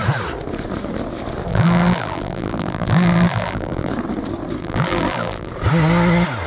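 Chainsaw revving in short bursts, about five times, rising in pitch as each burst starts and falling back between them, as it cuts small branches off a felled log.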